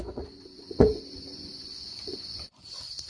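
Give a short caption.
Steady, high-pitched insect drone.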